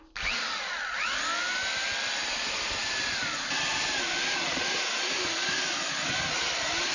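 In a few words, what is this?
paddle mixer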